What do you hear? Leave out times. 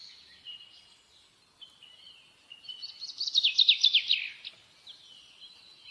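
A songbird singing.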